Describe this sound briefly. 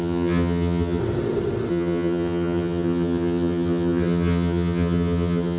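Hydraulic scrap metal baler's electric motor and hydraulic pump running with a steady hum.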